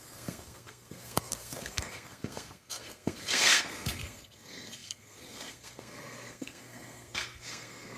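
Scattered light clicks and knocks of handling and footsteps over a faint steady hum, with a short breathy sniff-like noise about three and a half seconds in.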